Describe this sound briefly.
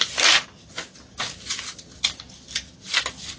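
Paper rustling and crinkling as a folded instruction sheet is handled and opened.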